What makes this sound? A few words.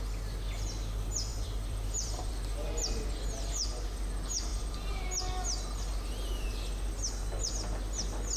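bird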